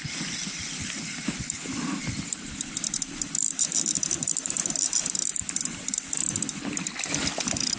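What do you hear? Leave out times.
Daiwa Exist 2000 spinning reel being cranked to retrieve line, giving a rapid, uneven ticking from its gears and handle, with a light rustle of handling.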